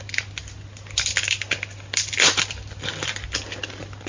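Foil wrapper of a Pokémon card booster pack being torn open and crinkled. Scattered crackles begin about half a second in, the loudest a sharp crackle about halfway through.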